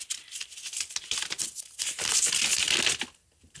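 Rustling and crinkling of clothes being handled, in a run of short strokes that is loudest about two seconds in.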